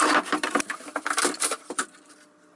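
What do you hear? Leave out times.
Wooden panels and boards knocked and clattering as they are moved and set down.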